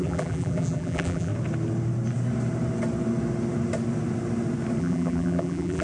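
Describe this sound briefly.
Inside a NefAZ 5299 city bus under way: the engine hums steadily with road noise, and a few small clicks and rattles from the cabin.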